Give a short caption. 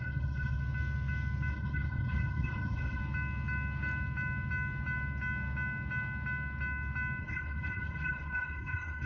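Railroad grade-crossing warning bell ringing in quick, even strokes while the gates are down.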